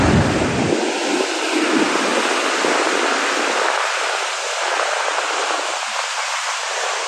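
Ocean surf breaking and washing up a sandy beach, a steady rushing hiss of water. A brief low rumble of wind on the microphone comes in the first second.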